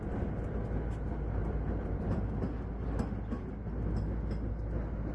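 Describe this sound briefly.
Morristown & Erie diesel switcher locomotive running under power as it approaches and passes with one passenger coach.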